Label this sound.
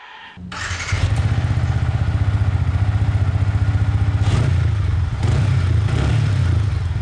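motorcycle engine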